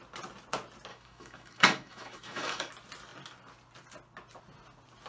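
Plastic bag of cat litter being cut open and handled: a few sharp clicks, the loudest about two seconds in, followed by crinkly plastic rustling.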